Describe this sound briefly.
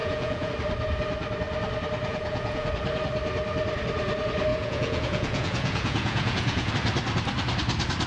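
Model steam locomotive's sound system.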